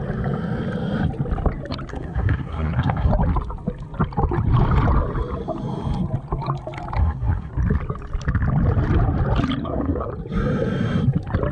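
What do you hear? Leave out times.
Scuba divers' exhaled bubbles gurgling and rumbling underwater, heard muffled through the camera's waterproof housing.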